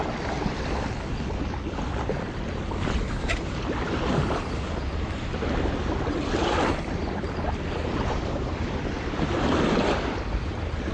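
Wind rumbling on the microphone over washing water, swelling louder twice, with one sharp click about three and a half seconds in.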